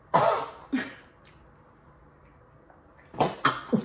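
Short coughing-like vocal bursts from people with breadsticks stuffed in their mouths: two near the start, then a quick cluster of about four near the end, during a contest to fit the most in before gagging.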